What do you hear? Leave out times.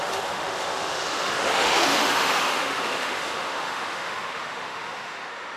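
Street traffic.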